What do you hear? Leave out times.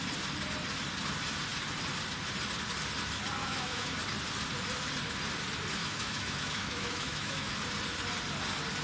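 A hall of computerized flat knitting machines running on a test run, making a steady, even mechanical din with a low hum underneath.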